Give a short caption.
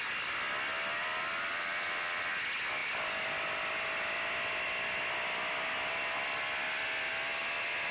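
Zündapp M50 Bergsteiger moped's small two-stroke single-cylinder engine running under way.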